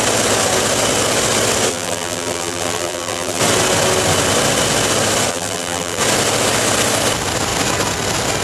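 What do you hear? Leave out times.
1940 Waco biplane's engine and propeller running steadily in cruise, heard from the open cockpit with a steady rush of wind.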